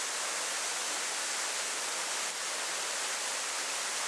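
Waterfall rushing steadily, a loud, even hiss of falling water.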